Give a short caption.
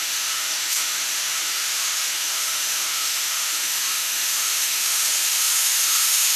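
Micro Ace N-gauge model of the Odakyu 60000 MSE running on the layout track: a steady hiss of wheels rolling on the rails with a faint motor whine, swelling as the train passes.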